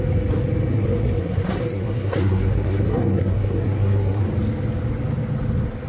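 A boat's motor running at a steady speed, a constant drone under the ride across the water.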